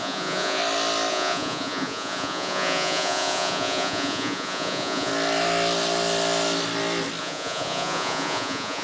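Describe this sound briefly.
Air-powered needle scaler on its lightest setting, hammering heavy undercoating off a car's steel underbody: a loud, steady buzz that starts abruptly, its pitch shifting a few times as the tool is worked.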